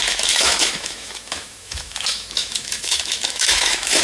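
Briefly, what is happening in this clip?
Foil trading-card packs being torn open and crinkled by hand, a continuous run of short crackling rustles, with cards shuffled between them.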